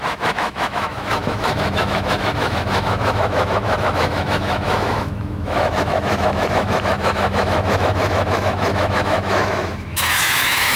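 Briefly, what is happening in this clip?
A wheel brush scrubbing a foam-covered alloy wheel in quick strokes.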